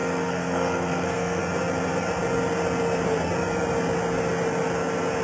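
Skid steer loader's engine running at a steady speed, a continuous engine hum with no revving.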